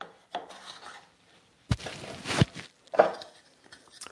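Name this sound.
marking tool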